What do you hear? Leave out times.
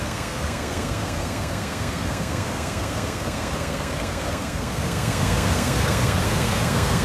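Haruru Falls, a broad waterfall on the Waitangi River, pouring over a rock ledge into its pool.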